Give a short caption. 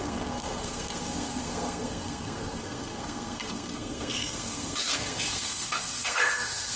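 Chunks of alligator meat sizzling in olive oil on a Blackstone flat-top griddle.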